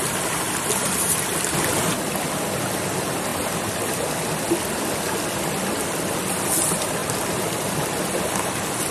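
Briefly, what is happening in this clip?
Steady running water, with a few short, sharp noises over it.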